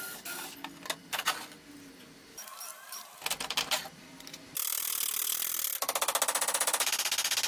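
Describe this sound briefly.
Workshop sounds from taking apart the wooden case of an antique reed organ with a cordless screwdriver and hand tools. Scattered clicks and knocks come first.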